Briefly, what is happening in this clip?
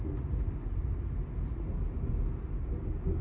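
Steady low rumble of an Amtrak passenger train running along the track, heard from inside the passenger car.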